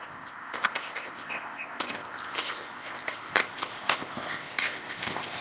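Skatepark sounds: wheels rolling on concrete, with scattered sharp clacks and knocks, about half a dozen of them.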